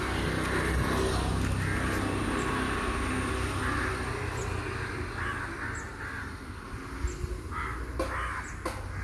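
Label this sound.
crow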